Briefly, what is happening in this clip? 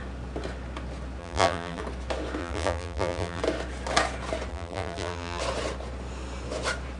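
Cardstock pieces being lined up and pressed together for gluing.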